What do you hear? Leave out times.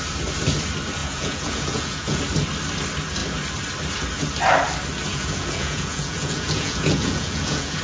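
Handheld bathing sprayer running, a steady hiss of water spraying onto a French Bulldog's coat and splashing against a stainless steel tub.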